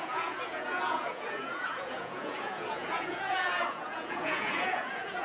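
Crowd chatter: many voices talking over one another, with no single speaker standing out.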